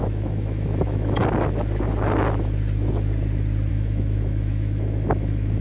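Fishing boat's engine running with a steady low hum, with two rushes of wind and wave wash swelling over it in the first three seconds.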